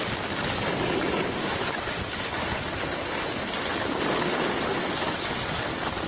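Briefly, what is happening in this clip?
Skis and a snowboard sliding and scraping over packed snow, with wind rushing over the microphone; the scraping swells now and then.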